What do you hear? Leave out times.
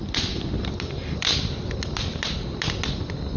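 Wood campfire crackling, with irregular sharp pops and snaps over a low steady hiss.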